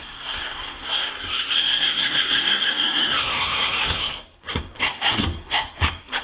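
Corded drill driver running a screw into soft hinoki wood: a steady motor whine for about four seconds that drops in pitch as it stops, followed by a quick run of short rattling clicks.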